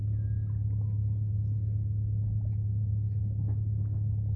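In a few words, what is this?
engine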